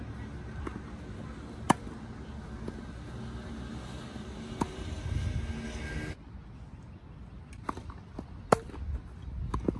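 Tennis balls struck back and forth in a rally on a grass court: sharp racquet hits every few seconds, the loudest about one and a half seconds in and near the end, with fainter hits from the far end of the court between them. A steady background hum runs under the first part and cuts off suddenly about six seconds in.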